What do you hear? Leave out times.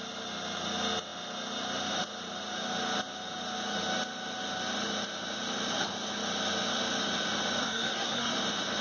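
Clausing 5914 lathe running, its motor and Reeves variable-speed belt drive giving a steady mechanical hum.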